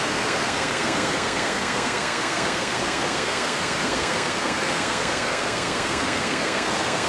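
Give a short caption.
White water of a river waterfall rushing steadily, an even hiss-like wash with little low rumble and no change in level.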